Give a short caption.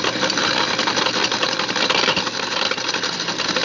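Electric countertop blender running, chopping moringa leaves with milk into a shake.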